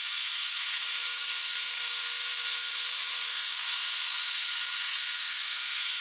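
A steady, faint hiss with no distinct knocks or cuts in it.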